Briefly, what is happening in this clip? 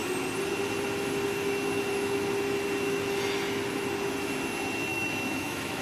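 CNC router spindle running and cutting a board: a steady high whine over a constant hiss.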